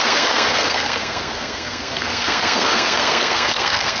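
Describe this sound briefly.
Ocean waves breaking and washing up the shore one after another.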